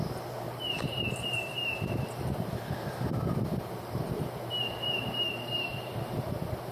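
A bird's high trill, given twice about four seconds apart, each about a second and a half long and falling slightly in pitch, over a low rumble of wind on the microphone.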